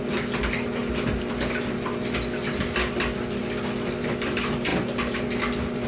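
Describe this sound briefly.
Wire whisk beating eggs and milk in a glass bowl: quick, irregular clicks of the whisk against the glass with a wet slosh of the mixture.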